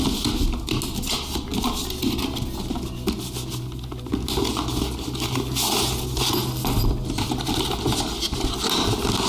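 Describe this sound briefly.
Cardboard box and clear plastic blister packaging handled by hand.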